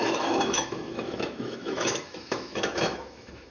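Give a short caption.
Parts of a Kela Latina stainless-steel moka pot clinking against each other a few times.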